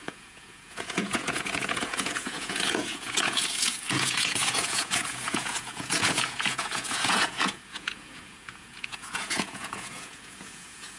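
A small cardboard toy box opened by hand: the card flaps crackle and scrape, with many sharp clicks. The handling is busiest from about a second in until about two-thirds of the way through, then drops to a few light clicks.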